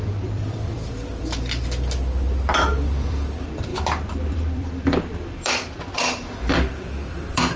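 Lab glassware and small items being handled and set down on a benchtop: about seven sharp clicks and knocks over the second half, with a low steady hum underneath.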